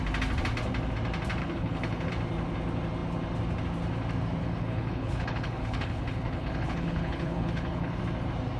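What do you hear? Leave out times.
Scania K310UB city bus heard from inside the cabin while moving, its rear-mounted five-cylinder diesel running with a steady low drone.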